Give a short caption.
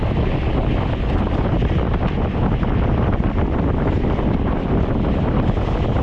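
Steady wind rushing over a camera microphone carried on a bicycle at racing speed in a criterium.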